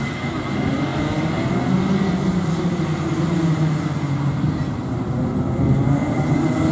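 Several racing go-kart engines running on the circuit, their pitch rising and falling as the karts lap. The sound gets louder toward the end.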